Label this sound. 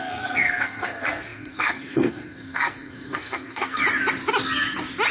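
chicken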